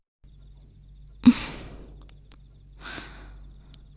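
Evening outdoor ambience of crickets chirping in short repeated trills over a low steady background, broken by a few short, loud breathy sounds like sighs or exhales.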